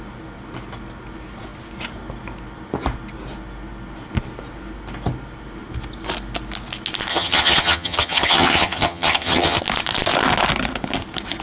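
A few light taps of a card being handled and set down on a table, then, about five and a half seconds in, the dense crinkling and tearing of a foil hockey card pack wrapper being ripped open.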